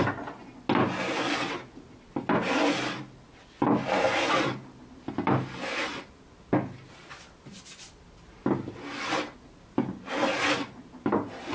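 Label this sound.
hand plane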